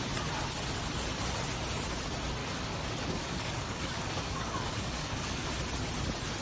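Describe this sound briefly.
Tropical cyclone wind and heavy rain: a steady, loud rushing noise of gale-force wind and driving rain.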